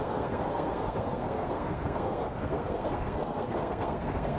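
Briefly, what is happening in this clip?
Late Model Stock race car's V8 engine with wind and road noise, heard from inside the cockpit as a steady, loud drone.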